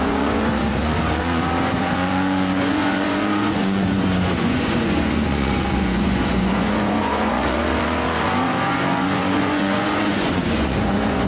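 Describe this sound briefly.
Holden VP Commodore's 3.8-litre V6 heard from inside the cabin at racing pace, its pitch climbing under acceleration and falling back several times as it is pushed around the circuit.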